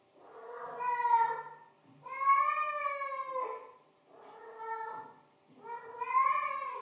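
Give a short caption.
A cat meowing over and over.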